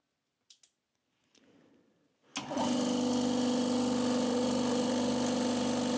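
Two faint clicks, then about two and a half seconds in one pump motor of a multi-motor ultra-low-noise air compressor starts abruptly and runs with a steady hum. It is running on a single phase of its new 400 V three-phase wiring, and only one motor turns, as intended.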